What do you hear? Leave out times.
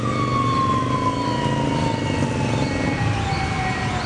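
Busy city street traffic of motorbikes, cars and vans, with motorcade escort sirens.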